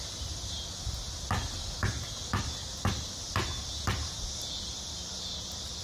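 A basketball dribbled six times on a concrete driveway, at an even pace of about two bounces a second, in a free-throw shooter's pre-shot routine.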